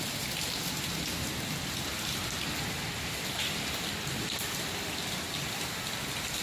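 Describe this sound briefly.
Steady rain falling, with the sharp ticks of single drops hitting hard surfaces.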